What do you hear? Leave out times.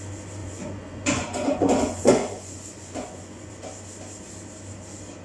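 Scattered knocks, scrapes and rubs of kitchen food preparation: a cutting board scraped against a mixing bowl and a glass bottle of cooking oil handled by gloved hands, over a low steady hum.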